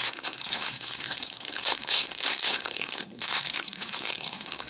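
Thin clear plastic bag crinkling and rustling as it is handled while the crochet hooks are taken out of it. The crackles run on throughout, loudest a little past the middle, with a brief pause about three seconds in.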